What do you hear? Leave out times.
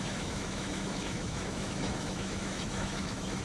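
Class 42 Warship diesel-hydraulic locomotive on the move, heard from the cab window: a steady engine drone under a heavy rush of wind over the microphone. The loco is working on only one of its two engines, and that engine is failing.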